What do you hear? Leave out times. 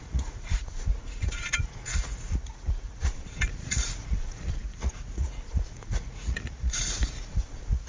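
A climber's footsteps during a mountain ascent.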